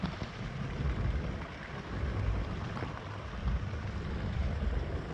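Small waterfall pouring and splashing close to the microphone: a steady rush of water with uneven low rumbling underneath.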